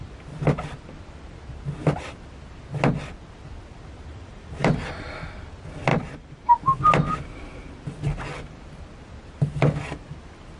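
Kitchen knife slicing white button mushrooms on a plastic cutting board: a sharp knock each time the blade cuts through to the board, about nine cuts spaced one to two seconds apart.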